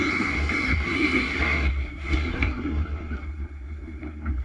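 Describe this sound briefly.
Water slapping and rushing along a Laser sailing dinghy's hull, with wind buffeting the bow-mounted camera's microphone as a constant low rumble.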